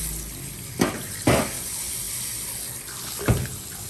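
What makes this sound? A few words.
tap water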